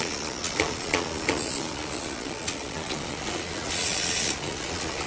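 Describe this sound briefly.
YH009A-3 fully automatic plug insert crimping machine running, with constant mechanical clatter and sharp clicks and knocks.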